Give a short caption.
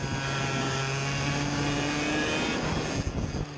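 Vortex Mini Rok 60 cc two-stroke kart engine at race pace, heard close from the kart itself.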